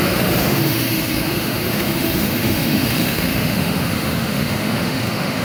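A pack of racing go-kart engines running together at full throttle as the field drives through the corners on the opening lap after a race start.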